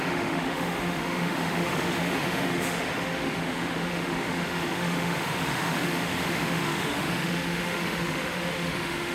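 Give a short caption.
Kawasaki R211A New York City subway train pulling into the station from the tunnel and braking to a stop.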